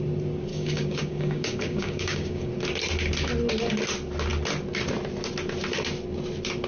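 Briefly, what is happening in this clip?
Crinkling and rustling of a plastic soap pouch being handled and opened.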